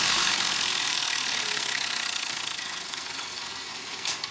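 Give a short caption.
Diesel engines of a Case backhoe loader and a Swaraj farm tractor running and revving under load as the loader bucket shoves a stuck tipper trolley, the engine note rising and falling.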